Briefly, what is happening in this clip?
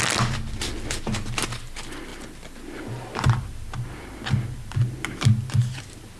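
A deck of round tarot cards shuffled by hand.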